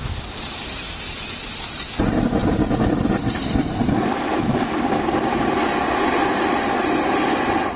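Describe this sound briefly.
Gas-cartridge blowtorch: gas hissing from the nozzle.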